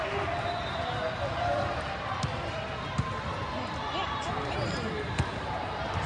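Basketball bouncing on the court, a few separate sharp bounces, over a steady murmur of many voices echoing in a large hall.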